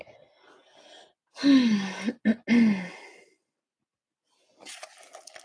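A person's voice makes two short vocal sounds, each falling in pitch, about one and a half and two and a half seconds in. From about four and a half seconds in comes faint, irregular crinkling of toy packaging being opened.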